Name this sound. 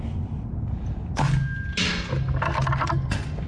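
air rifle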